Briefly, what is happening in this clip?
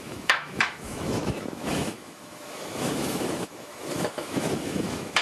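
Silicone spatula scraping and knocking the inside of a small ceramic bowl to empty it into a stainless steel measuring jug: several uneven scrapes with a few sharp taps.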